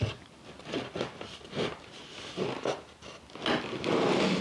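Light taps and small knocks of a melamine-faced shelf board being handled and fitted against a side panel on wooden joining biscuits, with one sharper click about three and a half seconds in and a short rustling hiss near the end.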